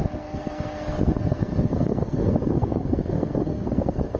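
Cooling fan of a TV transmitter running, with an irregular low rumble of wind noise on the microphone starting about a second in.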